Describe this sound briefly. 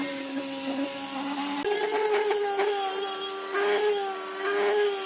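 Angle grinder fitted with a cylindrical sanding drum, running at high speed and sanding the curved faces of a wooden furniture leg. Its steady whine changes pitch a few times as the load on the tool varies.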